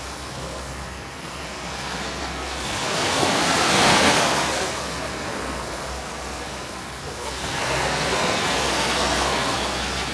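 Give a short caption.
Small waves breaking and washing up a sandy beach.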